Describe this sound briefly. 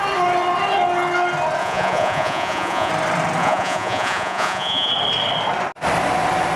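Steady running noise inside a bus cabin.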